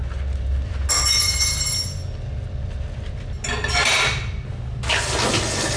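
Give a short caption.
Dishes being washed in a stainless-steel kitchen sink: water splashing and running, crockery and cutlery clattering.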